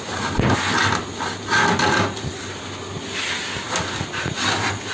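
Scraping and rubbing on a sunmica laminate sheet as it is scored into a circle, with a sharp knock about half a second in and scratchy strokes around one and two seconds in.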